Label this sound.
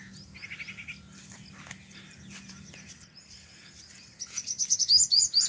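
bird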